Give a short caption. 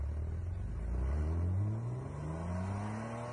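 Jeep Wrangler engine under load as it crawls over the pipes.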